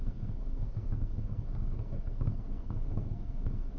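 Steel carving knife cutting the border of a small stone name seal clamped in a seal-carving vise: faint, irregular scratching ticks over a low rumble.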